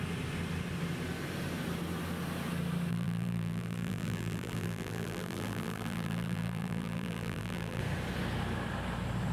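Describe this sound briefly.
East Midlands Railway Class 222 Meridian diesel trains running through a station, with a steady low diesel drone throughout.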